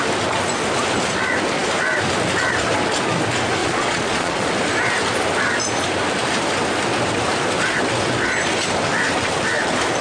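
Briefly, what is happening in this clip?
Steady hiss of rain.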